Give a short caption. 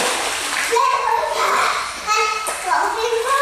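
Young girls' high-pitched voices calling out.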